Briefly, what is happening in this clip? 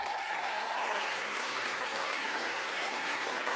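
An audience applauding steadily.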